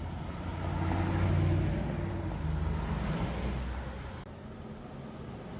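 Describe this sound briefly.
Car engines running as cars drive past, the loudness swelling and fading several times.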